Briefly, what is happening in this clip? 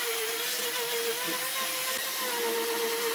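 A few faint clicks.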